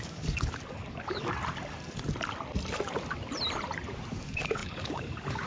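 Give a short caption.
Oars of a small inflatable pontoon boat rowing through lake water: irregular splashes and knocks from the strokes, with a steady low wash of water under them.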